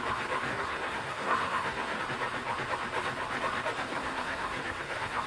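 The edge of a steel cabinet scraper, held square, is rubbed back and forth on 500-grit abrasive paper on a glass plate: a steady scratchy rasp that pulses with the strokes. The edge is being polished flat and sharp before the burr is turned.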